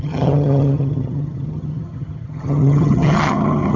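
Straight-piped 6.1 L Hemi V8 of a 2010 Dodge Challenger SRT8, with its X-pipe and rear mufflers deleted, revved twice. A short rev just after the start drops back to a steady run, then a bigger rev near three seconds in climbs and falls back.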